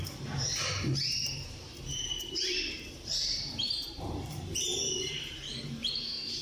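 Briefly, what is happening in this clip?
Canaries chirping.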